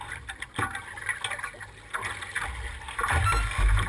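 Water lapping and knocking against the wooden hull of a C Stock racing hydroplane bobbing at rest, with irregular thumps and low rumbles, the loudest about three and a half seconds in; no engine is running.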